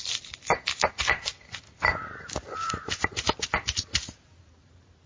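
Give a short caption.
Crows cawing a few times, in two short bouts, over irregular sharp clicks and knocks.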